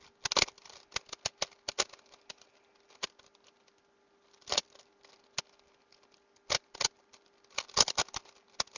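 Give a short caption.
Plastic puzzle cube being turned fast in a speedsolve.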